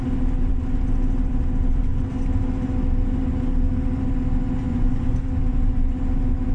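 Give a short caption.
Scania OmniLink CL94UA articulated city bus running under way, heard on board: a steady engine drone and road rumble with a constant hum over it.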